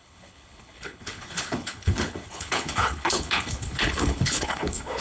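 A door opens about a second in, then dogs greet excitedly with whimpering amid a rapid run of clicks, knocks and scuffles.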